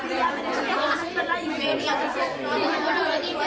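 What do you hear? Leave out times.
A group of children chattering, many voices talking over one another at once with no single voice standing out.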